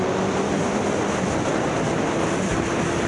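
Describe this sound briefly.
Motorcycle engine idling.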